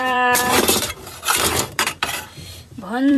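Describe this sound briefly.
A person's voice making long held notes, with a metal spoon clinking and scraping against a perforated aluminium momo steamer tray.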